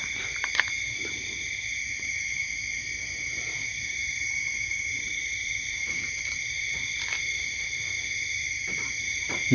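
Steady night chorus of insects in a rural rice field: a continuous high trill held at several steady pitches. A single faint click comes about half a second in.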